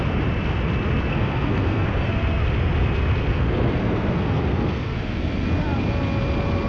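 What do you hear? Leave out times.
Rushing wind buffeting a GoPro microphone during a fast tandem zipline ride. Under it a thin, steady high whine, the trolley pulleys running along the steel cable, slowly falls in pitch.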